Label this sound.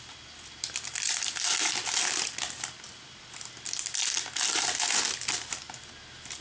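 card pack wrapper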